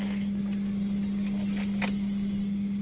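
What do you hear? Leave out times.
A loud, steady low hum at one unchanging pitch, starting and stopping abruptly, over faint background noise with a couple of light clicks.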